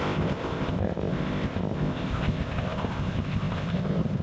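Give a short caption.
Off-road vehicle engine running and revving, its pitch rising and falling over and over.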